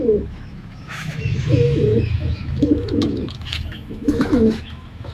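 Domestic pigeons cooing: a series of low, warbling coos repeating every second or so.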